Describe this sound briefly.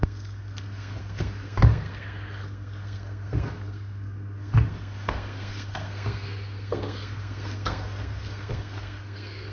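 Boning knife cutting and scraping through pork shoulder on a cutting board, with the meat rubbing and about half a dozen sharp knocks of the knife or meat on the board, over a steady low hum.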